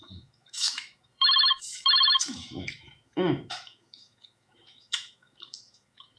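A phone ringtone sounds twice, two short bright rings of about half a second each, close together, among the softer smacking and chewing noises of someone eating shrimp.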